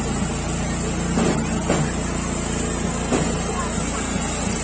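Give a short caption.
A steady engine hum with people talking, and a few short knocks scattered through.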